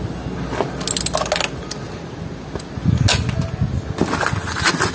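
Spark-plug socket wrench and extension clicking and clattering against the engine. A few scattered clicks come first, then one sharp click about midway, and a run of quick rattling clicks near the end.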